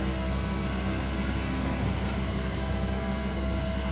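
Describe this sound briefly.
Komatsu PC195LC excavator's diesel engine running steadily under digging work.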